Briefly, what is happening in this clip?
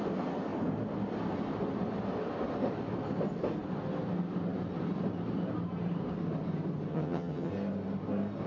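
Tosaden Kōtsū Model 700 streetcar running, heard from inside the car: a steady rumble of wheels on rail with a drifting motor and gear hum, and a few scattered clicks over rail joints.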